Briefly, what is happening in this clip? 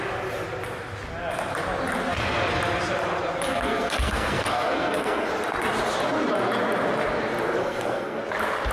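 Table tennis ball clicking sharply off bats and the table again and again through several rallies, with voices murmuring in a large hall.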